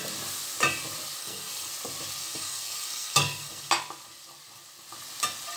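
Diced carrot and zucchini sizzling as they fry in oil and spice paste in a stainless steel pot, while a metal spoon stirs them, knocking and scraping against the pot several times.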